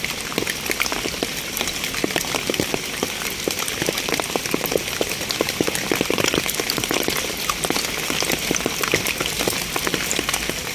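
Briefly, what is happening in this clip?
Steady rain: a constant hiss with many separate drops striking close by, a few louder than the rest.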